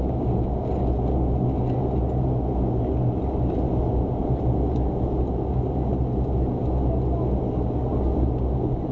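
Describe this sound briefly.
Cabin noise of a Dash 8 Q400 turboprop rolling along a wet runway: a steady low drone and rumble from the engines and propellers.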